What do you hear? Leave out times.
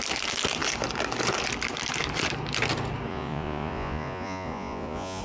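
Ink cartridges being unwrapped and fitted into a Canon inkjet printer: a run of sharp plastic clicks and knocks.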